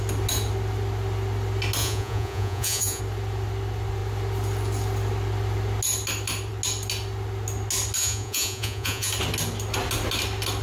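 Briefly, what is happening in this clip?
Sharp metallic clicks and taps of hand tools on a castle nut and ball-joint stud as a cotter pin is fitted and bent over.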